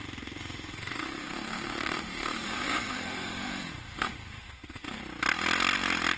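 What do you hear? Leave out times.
Quad (ATV) engine revving up and down at speed on a dirt trail.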